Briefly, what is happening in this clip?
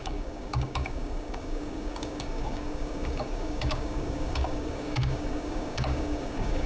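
Computer keyboard being typed on.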